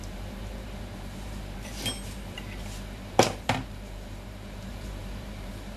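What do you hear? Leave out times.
Metal parts of a hair-cutting chair's hydraulic lift cylinder clinking and clanking as they are handled and fitted by hand.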